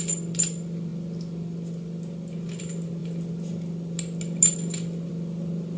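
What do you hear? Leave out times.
Scattered small metallic clicks and ticks, several with a brief high ring, as a threaded bidet fitting is handled and wrapped with Teflon tape, over a steady faint low hum.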